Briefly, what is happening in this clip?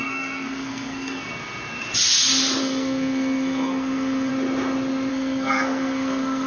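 PET preform injection moulding machine running.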